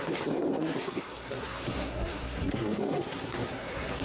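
Wind buffeting the microphone in gusts, the strongest about half a second in, over a steady wash of water pouring from a pipe into shallow tanks and spilling over.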